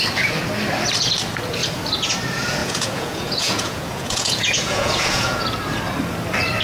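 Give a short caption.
Small birds chirping on and off, short scattered chirps, faint against a low background hiss, with soft clicks and squishes from fingers scooping out the flesh of a raw tomato.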